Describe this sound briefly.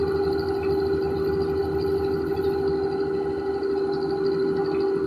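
A steady machine hum: one strong, unchanging mid-pitched tone with fainter higher overtones over a low rumble.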